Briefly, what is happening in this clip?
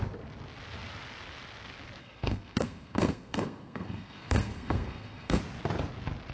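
Fireworks display.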